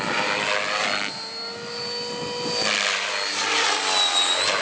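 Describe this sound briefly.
Radio-controlled JR Super Voyager 500 model helicopter flying. Its rotor and motor sound sweeps up and down in pitch again and again as it manoeuvres and passes, over a steady high whine.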